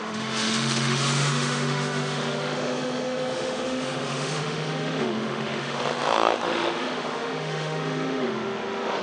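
Mercedes-AMG GT3 Evo race car's naturally aspirated V8 at high revs, accelerating past and away, with the pitch dropping at upshifts about five and eight seconds in. A few sharp cracks sound just after the start.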